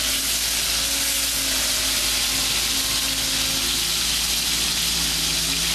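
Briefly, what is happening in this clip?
Whole fish sizzling in hot oil in a steel wok, a steady loud crackling hiss.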